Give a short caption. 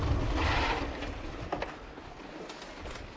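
Cross-country mountain bike in motion, with wind rushing over the microphone.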